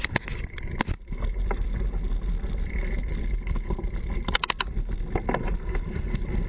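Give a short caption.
Steady wind rumble on the microphone and the rolling noise of a mountain bike going fast over a gravel trail, with scattered knocks and rattles from bumps.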